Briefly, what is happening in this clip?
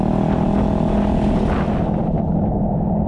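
Honda Vario 160 scooter's single-cylinder engine running steadily under way, with a steady drone and small rises and falls in pitch.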